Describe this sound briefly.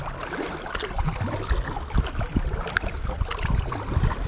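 Paddling a small boat on a creek: water splashing and sloshing around the paddle and hull, with scattered light knocks and wind rumbling on the microphone.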